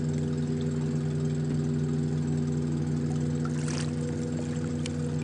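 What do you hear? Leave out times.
An engine runs at a steady pitch.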